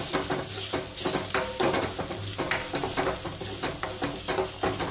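A spatula scraping and knocking around a metal kadai, stirring thick spiced masala gravy as it fries, in quick repeated strokes a few times a second.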